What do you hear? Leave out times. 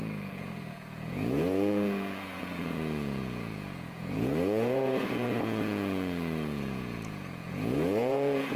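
2004 Mini Cooper S (R53) supercharged 1.6-litre four-cylinder revved at a standstill through its stainless steel exhaust: six throttle blips, each rising quickly in pitch and falling back towards idle, the fifth held longer at high revs.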